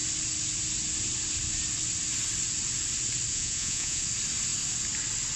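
Steady, even hiss of open-air ambience with an uneven low rumble underneath, and one short click near the end.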